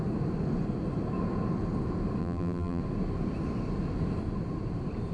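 Boeing 747 freighter's jet engines during the landing rollout just after touchdown: a steady, loud, deep rumble with a faint whine.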